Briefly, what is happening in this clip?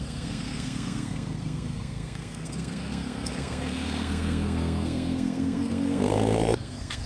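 A motor engine running and growing louder.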